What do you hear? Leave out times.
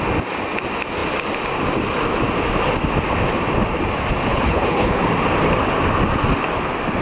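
Steady rush of sea water along the hull of an IMOCA 60 racing yacht sailing fast, with wind buffeting the microphone.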